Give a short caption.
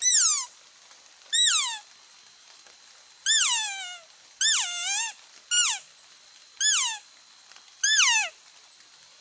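A traditional mouth-blown deer call, blown to lure deer.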